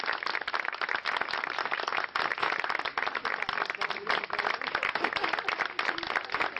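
A small crowd of guests applauding: many hands clapping quickly and steadily, without a break.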